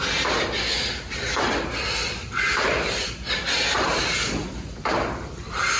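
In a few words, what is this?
exercise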